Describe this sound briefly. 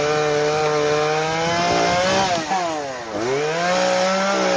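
Gasoline chainsaw cutting a branch off a standing tree.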